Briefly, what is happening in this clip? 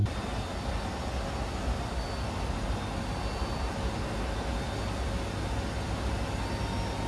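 C-130J's Rolls-Royce turboprops with six-bladed propellers in flight: a loud, steady, deep propeller drone with overtones.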